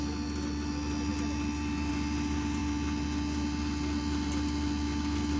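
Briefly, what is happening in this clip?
20 HP double-chamber stoneless chana dal (besan) grinder with its blower running under load while split chickpeas feed into it: a loud, steady machine drone with a strong held tone.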